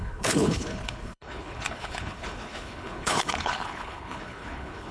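Two separate gunshots, each followed by a short echo: a shot from a scoped Dragunov-type rifle about half a second in, then a louder single pistol shot past the middle. A few faint clicks fall between them.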